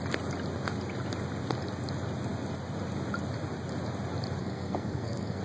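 Electric trolling motor pushing a kayak, a faint steady hum, with scattered soft ticks of water against the hull.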